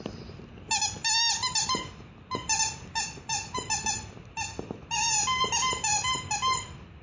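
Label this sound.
squeaky toy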